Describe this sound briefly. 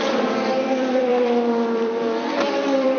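Le Mans Hypercar engines at racing speed past the track edge, including the Vanwall Vandervell 680's Gibson GL458 4.5-litre V8. Several passes follow one another, the engine pitch stepping down through downshifts and climbing again under acceleration.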